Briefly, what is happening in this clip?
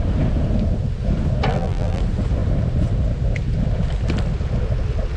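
Wind buffeting an action camera's microphone while cycling: a dense, steady low rumble, with a few light clicks and rattles along the way.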